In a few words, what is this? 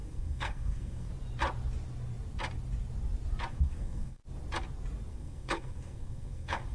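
clock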